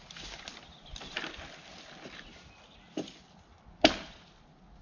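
Tasmanian pattern axe chopping branches off a felled green hardwood: a lighter chop about three seconds in, then two loud chops about a second apart, each with a short ring-out.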